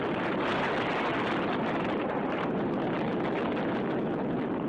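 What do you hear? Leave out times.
Car driving along a road: loud, steady rushing wind and road noise on the microphone, with no let-up.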